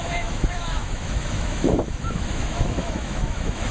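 Heavy ocean surf breaking and churning against rocks, with wind rumbling on the microphone.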